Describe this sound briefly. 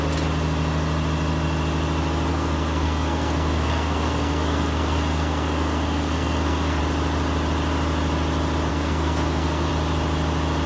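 Fishing boat's inboard diesel engine running steadily in the engine room.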